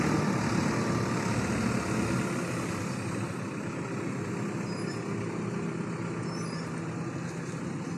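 JCB 3DX backhoe loader's diesel engine running steadily at close range, a little louder in the first three seconds.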